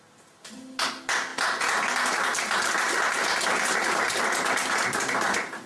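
Small audience applauding after a poem, starting about a second in and dying away near the end.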